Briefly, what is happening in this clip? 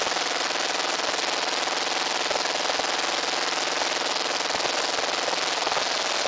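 Small engine powering a rebar bending machine, running steadily with a rapid rattling beat. A couple of brief metal clanks come as the steel rebar is bent.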